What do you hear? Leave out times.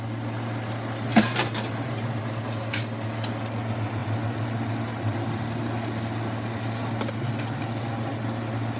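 Low sizzle of salsa-topped tortillas frying on a cast-iron griddle over a steady hum.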